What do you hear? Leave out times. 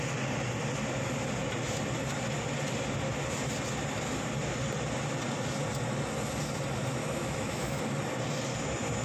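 Steady drone of running aircraft machinery in a Dash 8 Q400 cockpit: a low hum under an even hiss, with no change in level.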